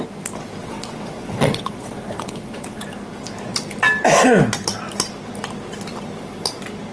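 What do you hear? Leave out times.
A person eating salad with crunchy croutons: chewing and small clicks of a fork against a plastic bowl.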